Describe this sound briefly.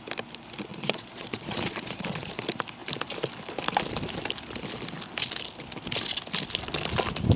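Birds pecking and scuffling at scattered feed: a busy patter of small clicks and rustles.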